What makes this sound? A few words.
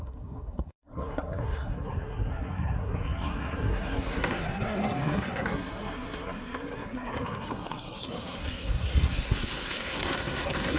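ice windsurfing board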